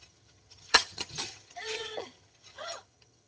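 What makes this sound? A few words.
hoe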